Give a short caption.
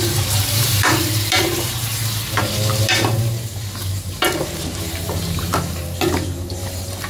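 A spatula stirs chicken wings in a sauce in a black iron wok, with repeated uneven knocks and scrapes against the pan over a sizzle of frying.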